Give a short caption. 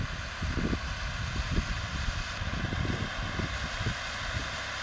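Ground fountain firework hissing steadily as it sprays sparks, under loud gusty wind buffeting on the microphone.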